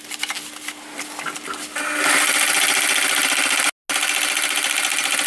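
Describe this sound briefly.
Sewing machine running fast in long continuous runs, stitching glitter vinyl onto denim through a rubber foam stabilizer with the feed dogs lowered for free-motion sewing.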